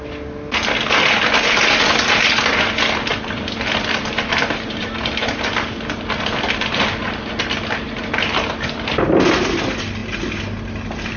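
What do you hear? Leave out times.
Kitchen cooking sounds.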